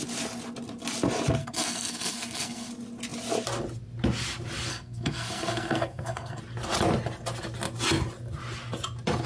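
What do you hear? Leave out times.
Plastic shrink wrap being slit with a small blade and torn off a cardboard box, crinkling, with scattered clicks and knocks as the box is handled and its flaps opened.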